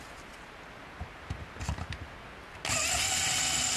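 Cordless drill starting abruptly about three-quarters of the way in and running at a steady speed, drilling into the top of the governor hole in a Honda GX160 engine's aluminium crankcase. Before it, a few faint knocks of handling.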